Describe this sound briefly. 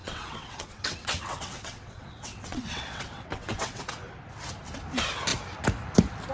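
Athletic shoes striking and scuffing on a paved driveway during sprint starts and sharp cuts: irregular quick footfalls.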